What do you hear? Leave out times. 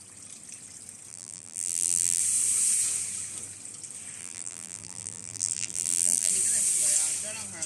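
Automatic chain link fence machine weaving wire through its mould in short runs.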